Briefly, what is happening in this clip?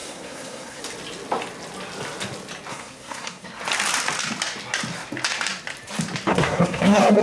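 Water running from a bathtub faucet into the tub.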